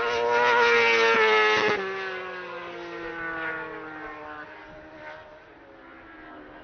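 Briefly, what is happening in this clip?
Sport motorcycles riding past on a race circuit one after another, engines revving up and down through the gears, the pitch rising and falling with each pass.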